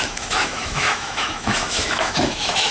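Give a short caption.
Pomeranian panting as it rubs itself dry and scrambles about on a bath towel on a hardwood floor, the towel rustling in irregular bursts with quick clicks and a few sharper knocks.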